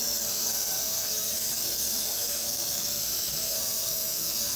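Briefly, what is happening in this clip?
Steady high-pitched background hiss with a faint low hum underneath.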